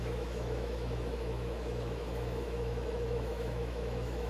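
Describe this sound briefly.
Steady low mechanical hum of room background noise.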